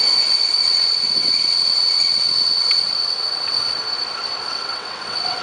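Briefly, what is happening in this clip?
Wheels of an approaching ALn 668 diesel railcar squealing on the rails.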